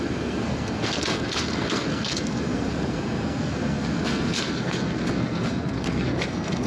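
Boston Dynamics Spot robot dog's feet stepping on gravel and rocks: a run of sharp clicks and crunches, loudest in a quick cluster about half a second in, then lighter, irregular steps to the end. A steady low rumble runs underneath.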